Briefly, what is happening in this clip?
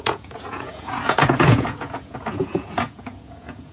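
Metal cupping spoons clinking and tapping against porcelain coffee cups and glass, a dozen or so scattered sharp clinks, some ringing briefly.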